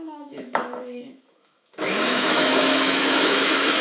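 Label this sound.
food processor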